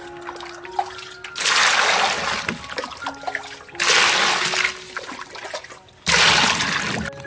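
Water poured three times onto cucumbers in an aluminium basin, each pour splashing for about a second.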